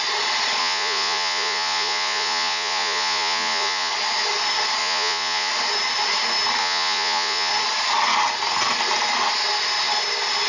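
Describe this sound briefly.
Electric hand mixer running steadily at an even speed, its beaters whipping cake batter in a plastic jug.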